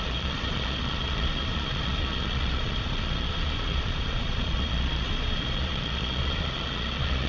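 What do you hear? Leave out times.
Airbus AS350/H125 Écureuil helicopter in steady cruise, heard from inside the cabin: a constant high turbine whine over the low drone of the rotor and engine.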